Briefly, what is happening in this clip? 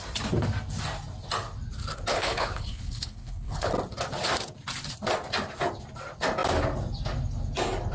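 Thin brass sheet being cut into a plate and handled: a run of sharp clicks and crinkly metallic rustles.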